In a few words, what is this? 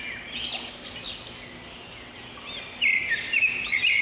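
bird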